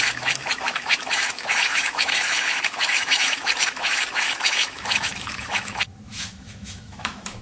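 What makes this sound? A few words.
stream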